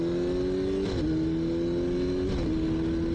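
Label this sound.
motorcycle engine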